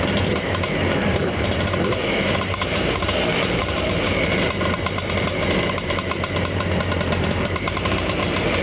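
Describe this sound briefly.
250cc two-stroke racing kart engines idling on the grid, a loud steady buzz with a few short rises in revs.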